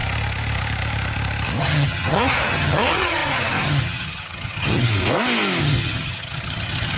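MV Agusta Brutale 750 motorcycle with an Arrow aftermarket exhaust, stationary, idling steadily and then blipped hard on the throttle several times in quick succession, each rev rising and dropping back. It settles back to idle near the end.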